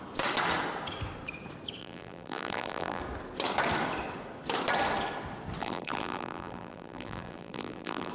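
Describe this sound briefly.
A squash rally.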